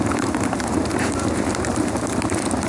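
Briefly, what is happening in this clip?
Small open fire crackling: dense, irregular pops and snaps over a steady low hiss.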